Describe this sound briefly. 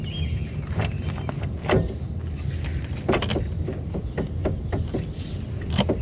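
Scattered sharp knocks and clicks as a Ford Focus front hub and brake rotor are rocked by hand.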